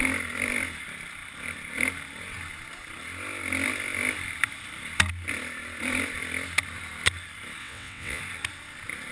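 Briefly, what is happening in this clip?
KTM 350 XC-F dirt bike's single-cylinder four-stroke engine revving up and down under hard riding, the throttle opening and closing in quick bursts. Several sharp knocks and clatter cut through the engine noise.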